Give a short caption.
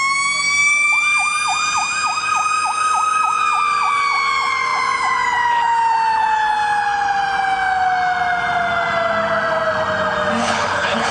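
A fire engine responding with its siren: a few short tones that step up in pitch.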